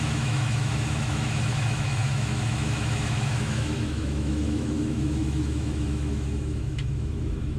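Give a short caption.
Ford Mustang Mach 1 V8 idling steadily, heard close up under the open hood.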